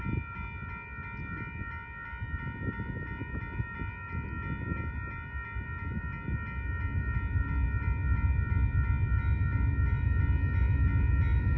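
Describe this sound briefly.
Railroad crossing warning bell starting up suddenly and ringing steadily as the crossing activates.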